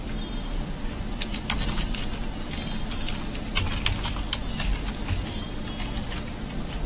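Computer keyboard typing: faint, irregular runs of keystrokes over a steady low hum.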